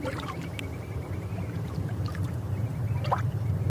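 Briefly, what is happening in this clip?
Underwater ambience.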